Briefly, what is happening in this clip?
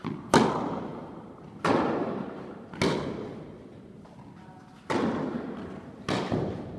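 Tennis rally: a serve.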